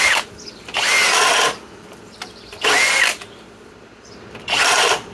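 Master Force Boost cordless hammer drill on speed 2 driving a 1-1/2-inch spade bit into wood in four short trigger pulls, the motor spinning up briefly and cutting off each time. The bit bogs down, too big to turn on the high-speed setting.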